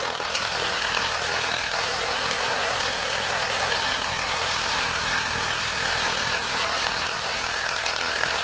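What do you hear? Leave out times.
Diesel engine of a Bobcat T190 tracked skid steer idling steadily.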